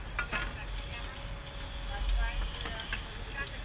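Low steady rumble of a moving sport-fishing boat out on open water, with faint distant voices and a few light clicks from the tackle on deck.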